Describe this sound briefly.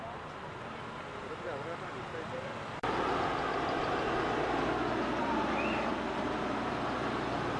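Motor vehicles running on a flooded road.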